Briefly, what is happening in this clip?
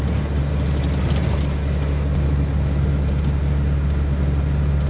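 Steady engine drone and tyre noise heard from inside a moving car's cabin, a strong low hum with a few faint knocks over the rough road surface.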